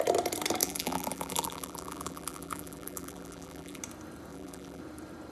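Thick blended smoothie pouring from a blender jar into a glass. A dense flurry of wet clicks and plops comes in the first second or two, then thins to scattered ticks as the pour slows.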